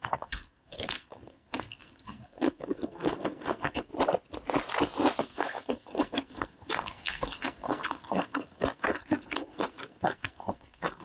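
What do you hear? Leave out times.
Close-miked eating of creamy Carbo Buldak stir-fried noodles: wet chewing with many small clicks and smacks.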